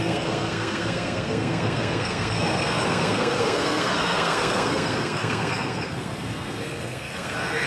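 Wooden roller coaster train rumbling along its wooden track, a steady loud rumble that swells around the middle, eases and swells again near the end, with people's voices in the background.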